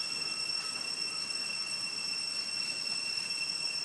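Steady high-pitched whine holding one unchanging pitch, over a soft even hiss.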